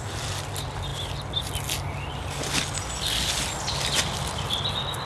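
Thin birch bark being peeled off a birch trunk by hand, giving faint crackles and small tearing sounds. Birds chirp faintly a few times.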